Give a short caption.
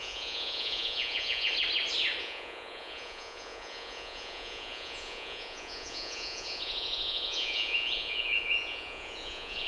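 Small birds chirping and trilling in short, varied phrases, faint and on and off, over a light steady hiss.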